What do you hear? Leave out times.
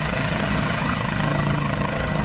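Airbus H145 twin-turbine helicopter with a Fenestron ducted tail rotor hovering low: steady loud rotor beat and turbine noise, with a thin steady whine above it.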